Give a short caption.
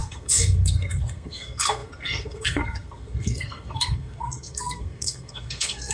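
Close-up mukbang eating sounds: wet chewing and lip-smacking, a string of irregular short clicks and smacks as fried tilapia in sweet-and-sour escabeche sauce is eaten by hand.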